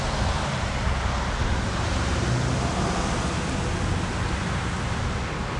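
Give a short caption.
Road traffic noise: a steady rumble and hiss of passing cars.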